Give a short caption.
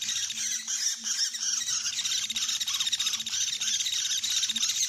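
Pygmy woodpecker ('pelatuk beras') calls from a bird-trapping lure recording: a dense, high, rapid chattering that runs on without pause.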